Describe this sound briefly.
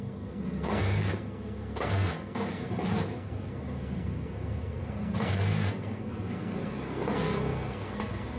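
Industrial lockstitch sewing machine.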